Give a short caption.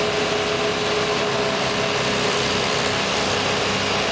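Vermeer SC352 stump grinder running at a steady, unchanging engine pitch while its cutter wheel grinds into a tree stump and sprays wood chips.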